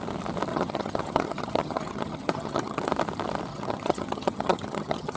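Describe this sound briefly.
Steady rain falling onto a shallow river's surface: a dense, even spread of countless small drop impacts on the water.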